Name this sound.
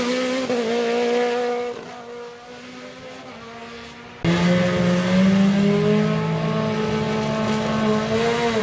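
race car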